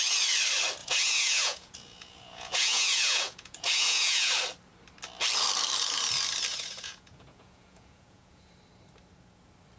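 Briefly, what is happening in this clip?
Drill bit boring out the packed paper-and-foil innards of an old aluminium-can electrolytic capacitor: seven short bursts of harsh grinding and scraping, with a longer pause before the last one.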